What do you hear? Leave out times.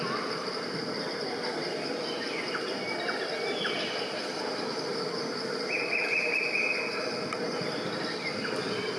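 Forest ambience: a steady high insect drone over a background hiss, with scattered short chirps.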